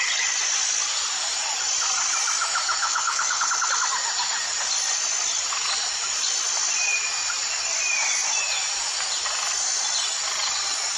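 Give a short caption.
Outdoor nature ambience: a steady high chorus of insects with evenly repeating chirps, and birds calling over it in rapid pulsed trills and a few short whistled notes.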